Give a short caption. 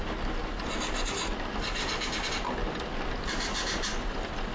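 Felt-tip permanent marker (Edding 3000) drawn across the printing platen in four short strokes, each a brief scratchy squeak of the tip on the surface.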